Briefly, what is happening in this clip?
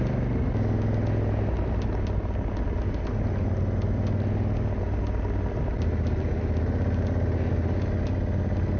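Honda Africa Twin's parallel-twin engine running at a steady road speed under wind and road noise.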